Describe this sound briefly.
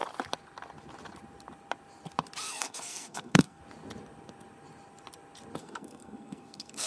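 Cordless drill-driver running in short bursts, about eight of them, driving small screws through steel plates into 3D-printed plastic parts. Sharp clicks of small metal parts being handled come between the bursts.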